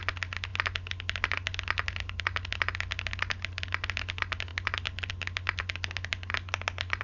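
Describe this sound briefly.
Continuous fast typing on a Graystudio Space 80 Apollo mechanical keyboard with lubed Holy Boba tactile switches, an FR4 plate and GMK keycaps: a dense stream of keystroke clacks with a few brief pauses.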